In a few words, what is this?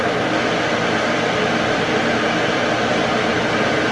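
room tone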